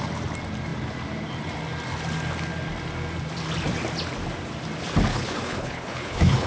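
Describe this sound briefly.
Small aluminium jon boat under way: a steady low motor hum with water rushing past the hull.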